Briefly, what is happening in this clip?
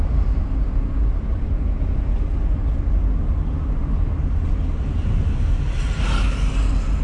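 Steady low rumble of a car's engine and tyres on the road, heard from inside the cabin while driving.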